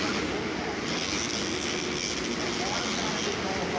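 Several supercross dirt bikes running and revving around the track, their engines blending into a continuous loud drone heard across an indoor stadium, with a public-address voice underneath.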